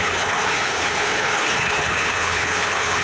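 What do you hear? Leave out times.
Antonio Carraro SRH 9800 tractor's diesel engine running steadily under load while driving a mera MFA1200 PTO forestry mulcher through undergrowth and soil.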